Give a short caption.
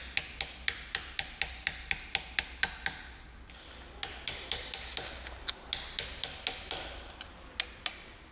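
A hammer striking a steel chisel into stone.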